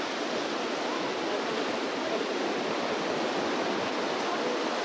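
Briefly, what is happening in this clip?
Ocean surf.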